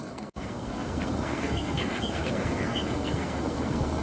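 A water bird calling in a run of short, high notes, starting about a second in, over steady low background noise.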